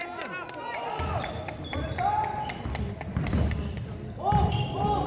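A basketball being dribbled on a wooden sports-hall floor, with short high squeaks of players' shoes and shouted calls from the players and sideline.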